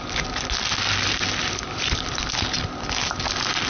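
Hand-kneaded clear blue slime with small balls mixed in, squeezed and stretched: a wet, irregular crackling made of many small clicks and pops.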